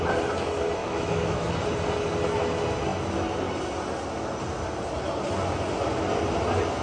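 Steady engine rumble of an ice resurfacer driving onto the rink, over the hum of the arena.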